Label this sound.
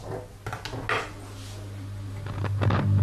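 tube radio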